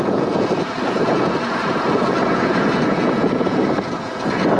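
Riding noise from an Engwe Engine Pro 2 fat-tyre e-bike moving at about 15 mph on pavement: wind rushing over the camera microphone with tyre and road noise. The sound is a steady rush that dips briefly about four seconds in.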